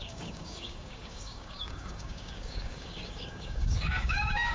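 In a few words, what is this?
rooster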